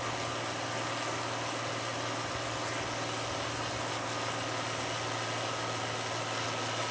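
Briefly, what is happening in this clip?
Turbocharged John Deere 4230 six-cylinder 404 cubic inch diesel with an M&W turbo kit, running steadily on a PTO dynamometer during a horsepower test run.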